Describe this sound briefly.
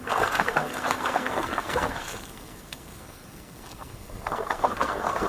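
Water splashing and slapping at the surface where a jigger pole's line and bait are worked across it, in four bursts.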